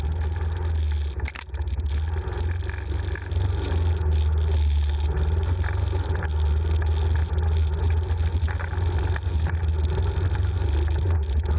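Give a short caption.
Can-Am ATV's V-twin engine running under way over a rocky trail, a steady low drone.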